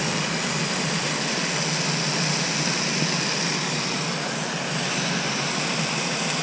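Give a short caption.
Steady sizzling of fish and vegetables frying in oil in two pans on a propane camp stove, with the burners hissing underneath.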